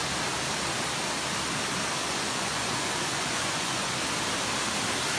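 Small creek waterfall in rainforest, water pouring over rocks in a steady, even rush.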